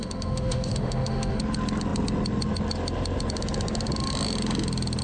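Boat engine running steadily. Over it, a line-counter trolling reel clicks rapidly and evenly as it is cranked against a hooked king salmon, starting about half a second in and quickening toward the end.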